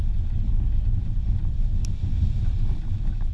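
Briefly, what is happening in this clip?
Renault Clio driving along a rutted dirt forest track: a steady low rumble of the car moving over rough ground, with a few small knocks here and there.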